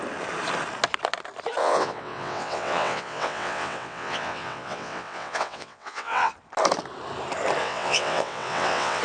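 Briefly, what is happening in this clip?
Skateboard wheels rolling on a skatepark ramp, broken several times by sharp clacks as the board is popped and lands.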